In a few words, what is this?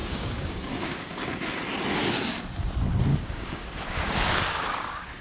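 skis on snow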